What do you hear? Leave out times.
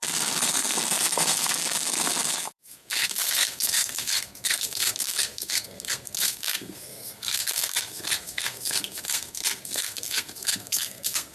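Irregular crinkling and tearing crackles from handling raw chicken breasts and their packaging. This stretch lies between two blocks of a steady rushing hiss that start and stop abruptly.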